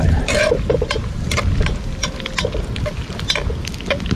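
A metal spoon scraping and clinking against the inside of a metal cooking pot in a run of irregular strokes, stirring pieces of goat meat that sizzle as they fry in oil. The meat is at the browning stage.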